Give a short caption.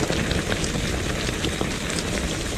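Mountain bike rolling downhill over a rocky mule track and dry leaves: continuous tyre rumble and crackle, with frequent clicks and rattles from the bike over the stones.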